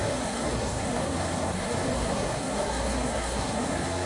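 Steady machine hum of a supermarket refrigeration compressor rack running, even and unbroken.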